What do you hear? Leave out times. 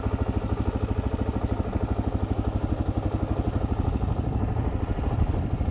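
Suzuki DR-Z400S's single-cylinder four-stroke engine running at low speed under light throttle, its note rising and easing a little as the bike is ridden slowly.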